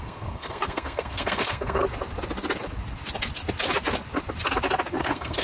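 Scattered sharp clicks, light knocks and small rattles from hand work on a scooter's front plastic body panels and fittings, coming irregularly, several at a time in places.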